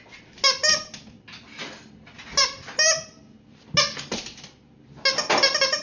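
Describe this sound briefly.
Plush squeaky toy squeaked over and over in quick runs of several squeaks each, with short pauses between the runs.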